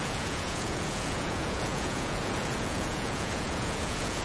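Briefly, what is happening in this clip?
Loud, steady rushing noise with no pitch or rhythm, the sound of an aircraft in flight recording aerial footage.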